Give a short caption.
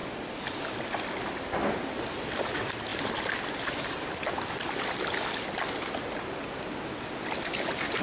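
A hooked trout splashing at the water's surface as it is played on a fly rod and drawn to a landing net, in irregular bursts of splashing.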